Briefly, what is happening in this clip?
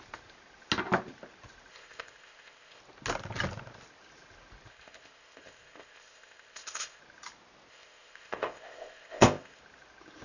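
Scattered clicks, taps and small knocks of screws and plastic panels as a laptop's underside is taken apart by hand: a screwdriver backing out the hard-drive cover screws and the cover being lifted and handled.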